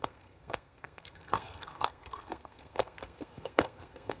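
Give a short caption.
Close-miked eating: steady wet chewing and crunching with many small mouth clicks.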